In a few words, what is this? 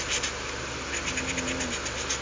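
marker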